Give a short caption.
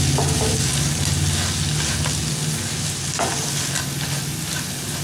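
Chopped black nightshade greens sizzling in oil in a nonstick pan as a wooden spatula stirs them, with scattered scrapes and knocks of the spatula on the pan.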